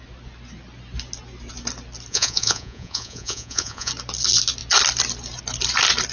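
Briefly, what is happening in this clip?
A foil trading-card pack wrapper being torn open and crinkled by gloved hands.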